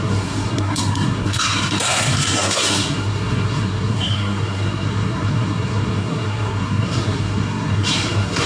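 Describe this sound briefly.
Steady low drone of commercial kitchen ventilation, the extractor hood fan.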